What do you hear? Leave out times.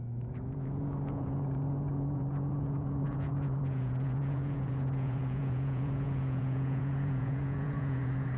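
Can-Am Maverick X3 side-by-side's turbocharged three-cylinder engine revving up and down as it pushes through deep water.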